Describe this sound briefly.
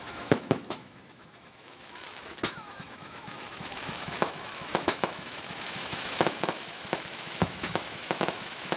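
Aerial fireworks shells bursting in an irregular string of sharp bangs.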